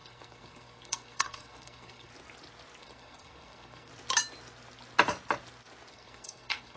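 Ghee melting with a faint sizzle in a hot stainless-steel frying pan. Several sharp clicks and pops break in, the loudest about four and five seconds in.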